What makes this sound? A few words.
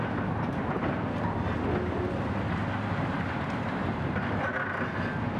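excavator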